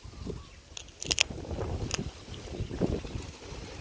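Wind rumbling on the microphone outdoors, with a few sharp clicks and crackles of handling about a second in and again near two seconds.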